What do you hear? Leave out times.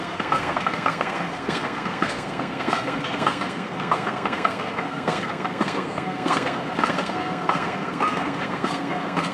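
Heritage railway passenger coaches rolling past, their wheels clicking over rail joints in an irregular clatter.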